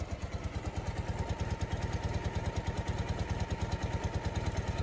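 1994 Ural motorcycle's flat-twin boxer engine idling through its single muffler, with a steady, even beat of exhaust pulses. Its valves tick, which the owner says only need adjusting, and to his ear the gears can be heard working too.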